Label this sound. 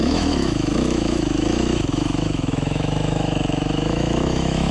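dirt bike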